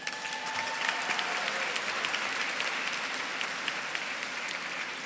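Audience applauding: a large crowd clapping, easing off slightly toward the end.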